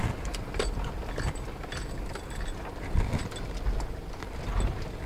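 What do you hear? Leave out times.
A vehicle's engine running at low speed on a rough dirt track.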